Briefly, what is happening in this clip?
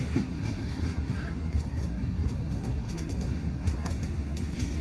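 Freight train rolling past at close range: a steady, loud rumble of the cars with sharp wheel clicks over the rails and a few brief high wheel squeals.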